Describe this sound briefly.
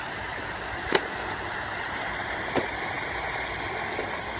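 Steady outdoor background noise, with two sharp clicks.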